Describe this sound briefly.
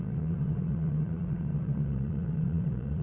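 Steady cabin drone of a Boeing 717-200 in flight on descent: the low hum of its rear-mounted Rolls-Royce BR715 jet engines and the rush of air over the fuselage, heard from inside the passenger cabin, with no change in pitch or level.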